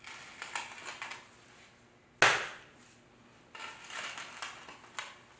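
A long wooden-handled tool scraping and cutting into a spiral of foot-wedged clay on the floor, in rough, uneven strokes. One sharp, loud knock comes about two seconds in, then the scraping starts again.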